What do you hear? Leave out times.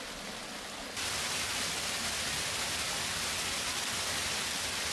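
Water of a small man-made waterfall and stream rushing steadily over rocks.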